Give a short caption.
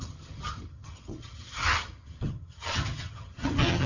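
White kitchen base cabinet being carried in and shuffled into place in a corner.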